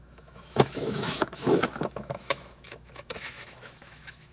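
A sharp click about a second in, then a scraping swish as a paper trimmer's sliding blade is pushed along its track, cutting through a sheet of cardstock. Several lighter clicks follow as the cut pieces are handled.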